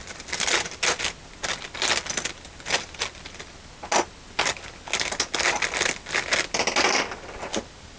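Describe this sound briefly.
Small clear plastic zip bag crinkling as it is opened and handled, in short irregular crackles, with light knocks as small plastic parts are taken out and set down on the table.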